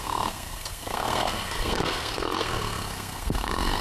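Small quad bike engine revving in short blips as it pulls away, with a few sharp knocks, the loudest about three and a half seconds in.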